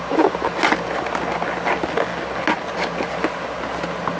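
Hands opening and handling a toy's packaging: scattered clicks and taps, with two sharper snaps, one just under a second in and one about two and a half seconds in.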